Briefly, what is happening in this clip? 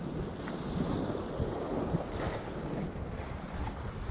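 Strong wind buffeting an action camera's microphone.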